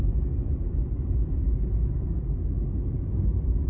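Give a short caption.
Steady low rumble of a car driving along a narrow, patched road, with engine and tyre noise heard from inside the cabin.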